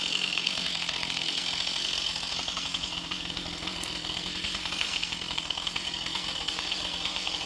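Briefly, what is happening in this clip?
Stihl MS211C two-stroke chainsaw running hard and cutting into a dead tree.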